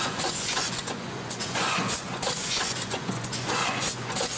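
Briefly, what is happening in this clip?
Automatic screw feeder and screwdriver slide cycling screw after screw.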